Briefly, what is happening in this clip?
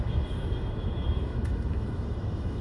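City street traffic: a steady rumble of vehicle engines.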